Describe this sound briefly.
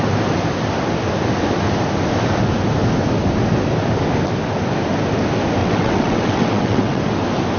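Ocean surf breaking and washing in over the shore rocks, a loud, steady rush of water.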